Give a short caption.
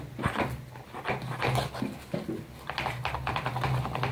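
A metal spoon clicking and scraping as baking soda is tapped off into a plastic funnel and scooped from a cardboard box.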